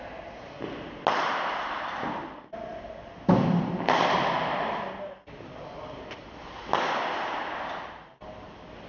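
Cricket balls being struck in indoor practice nets: three loud, sharp knocks a couple of seconds apart, with smaller ones between, each ringing on for a second or more in the large hall.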